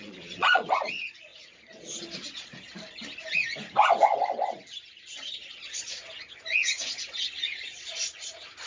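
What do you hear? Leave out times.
Small birds chirping on and off throughout.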